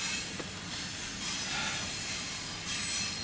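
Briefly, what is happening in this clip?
Double-stack intermodal freight cars rolling past on steel wheels, a steady rumble and clatter of wheels on rail with some high wheel squeal, heard from inside a vehicle beside the track.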